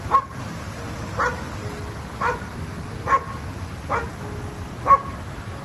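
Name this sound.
dog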